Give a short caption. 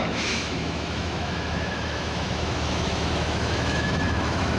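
Diesel engines of Liebherr 954 scrap-handling excavators running steadily under load.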